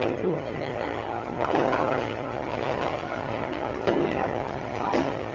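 A bowling ball rolling down a wooden lane and striking the pins, over the chatter of people in a bowling alley.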